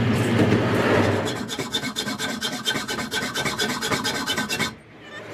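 A saw blade rasping through metal in quick, even strokes with a metallic ring, cutting at a stuck screw. It starts about one and a half seconds in and stops suddenly near the end. Before it there is a steady rush with a low hum.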